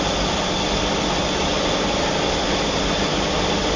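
Steady running noise of workshop machinery: an even hum and hiss with a faint high whine, holding constant throughout.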